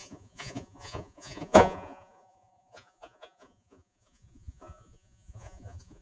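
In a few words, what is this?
ratchet wrench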